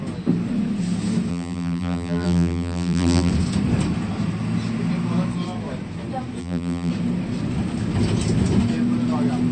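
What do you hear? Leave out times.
Inside a city bus on the move: the engine runs steadily under road noise, with scattered rattles from the body and windows and voices of passengers talking in the background.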